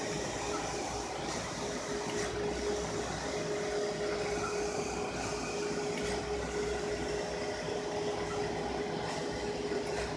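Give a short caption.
HP wide-format printer running as it prints: a steady mechanical hum with one constant tone, and short higher whines coming and going as the print carriage shuttles back and forth across the media.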